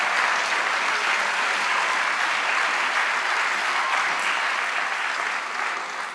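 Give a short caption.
Audience applauding steadily.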